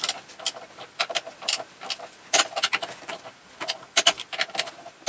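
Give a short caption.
Ratchet of a torque wrench clicking in short irregular runs of sharp clicks as the front brake caliper bolts are tightened.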